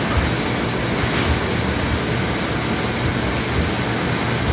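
Steady rushing background noise of a warehouse, with a low hum underneath.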